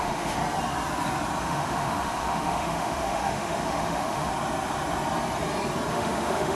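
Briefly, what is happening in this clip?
Blowtorch flame running with a steady hiss, held on an oil painting to work the paint.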